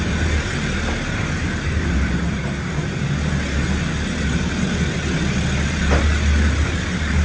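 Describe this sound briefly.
Air-powered mine train running along the rails through a rock tunnel.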